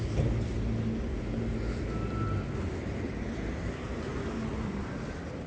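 Road traffic on a city street: cars driving past with a steady low rumble of engines and tyres.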